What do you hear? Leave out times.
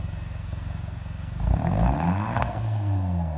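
Hyundai Elantra Sport's turbocharged 1.6-litre four-cylinder heard at the tailpipes through a muffler delete on the stock cat-back mid section: idling steadily.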